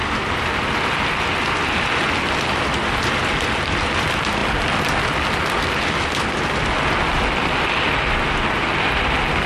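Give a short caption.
Rain beating on a roof: a steady wash of rain with scattered sharper drop hits.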